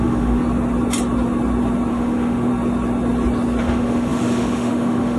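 Steady low electrical hum over quiet room noise, with a faint click about a second in.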